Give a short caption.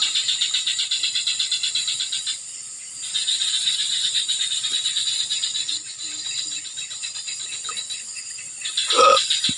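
A chorus of small calling animals.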